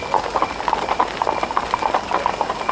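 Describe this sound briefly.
Horse hooves clip-clopping continuously, many short knocks overlapping.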